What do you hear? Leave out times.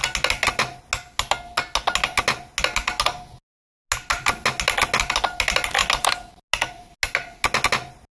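Emulated keyboard sounds: bucklespring software plays recorded IBM Model M buckling-spring key clicks for each key pressed, in quick runs of typing broken by short pauses.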